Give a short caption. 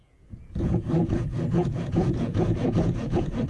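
Folding hand saw cutting through a moss-covered log on a sawbuck.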